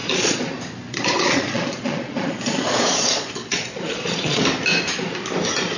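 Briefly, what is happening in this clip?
Spoons and forks clinking and scraping against ceramic soup bowls while noodle soup is eaten close to the microphone, with sipping and slurping of the broth between the clinks.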